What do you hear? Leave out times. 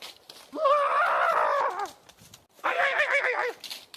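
A man screaming as he runs away.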